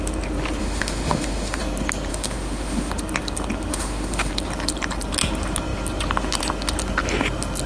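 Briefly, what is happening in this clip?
Tabby cat eating a plate of dry kibble and wet chicken-and-tuna cat food.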